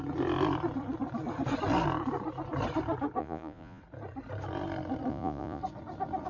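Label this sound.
lion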